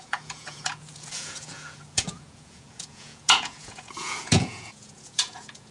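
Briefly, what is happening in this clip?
Hand tools and metal parts clinking and clattering.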